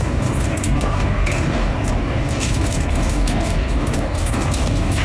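Several cats eating dry food from stainless steel bowls: scattered small crunches and clinks of kibble against the metal, over a steady low hum.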